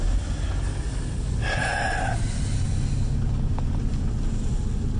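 Steady low rumble of a car's engine and tyres heard from inside the cabin while driving slowly, with one short breathy noise about two seconds in.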